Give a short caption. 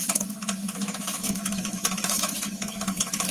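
Small homemade cement mixer, a gas-bottle drum driven by a car wiper motor, running with a steady hum while its load rattles and churns.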